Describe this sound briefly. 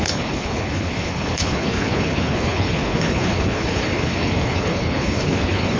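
Steady wash of wind and surf, heaviest in the low end.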